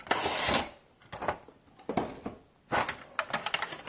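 Cardboard toy box being opened and its plastic insert tray slid out: a sliding rustle about half a second in, then scattered light clicks and taps of handled plastic and card.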